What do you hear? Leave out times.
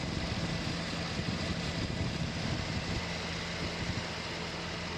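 2007 Chevrolet Silverado 1500's 4.8-litre V8 idling steadily.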